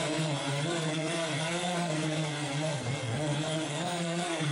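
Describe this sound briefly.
Large gas chainsaw running under load while cutting into a big log, its engine pitch wavering up and down as it works through the wood.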